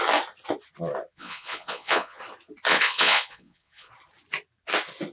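Parcel packaging being torn open and unwrapped by hand: irregular crinkling and tearing bursts, loudest about two and a half seconds in, then fewer and quieter.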